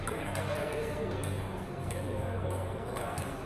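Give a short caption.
Table tennis balls clicking off paddles and tables in irregular, overlapping rallies from several tables at once, with voices chattering underneath.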